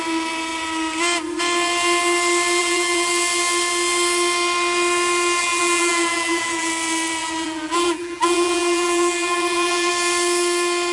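The steam whistle of Chesapeake & Ohio #1309, a 2-6-6-2 Mallet steam locomotive, blowing long, steady blasts with two brief breaks, about half a second in and about seven and a half seconds in.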